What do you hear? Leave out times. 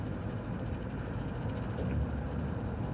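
A car driving along at road speed, heard from inside the cabin: a steady low rumble of road and engine noise.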